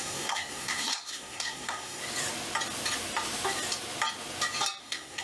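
Chopped onion sizzling in hot oil in a stainless steel pot, stirred with a metal spoon that scrapes and clicks against the pot's bottom and sides.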